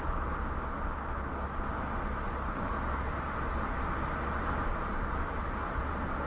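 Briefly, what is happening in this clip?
Car driving at highway speed.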